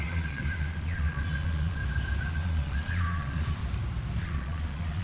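Outdoor ambience: a steady low rumble and a thin steady high tone, with a short falling animal call repeating about once a second.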